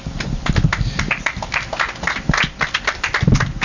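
Small audience applauding: many quick, irregular, separately audible hand claps.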